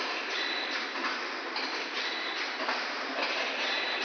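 Multitrack vertical form-fill-seal liquor pouch packing machine running: a steady mechanical clatter with a beat that repeats about twice a second as the machine cycles.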